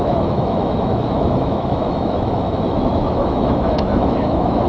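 MBTA Red Line 01800-series subway car running along the track, heard from inside the front of the car: a steady, loud rumble of wheels on rail with a thin high tone over it, and a single sharp click about four seconds in.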